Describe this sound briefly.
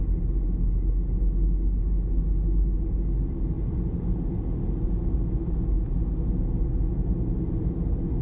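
Steady low rumble of road and engine noise inside a moving car's cabin at highway speed.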